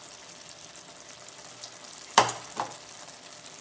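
Ground-beef picadillo sizzling faintly in a clay cazuela, with two sharp knocks a little past halfway, half a second apart: a spoon striking the clay pot as stirring begins.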